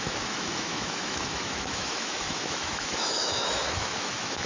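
Steady hiss of rain falling on dense forest foliage, with a brief louder rush about two and a half seconds in.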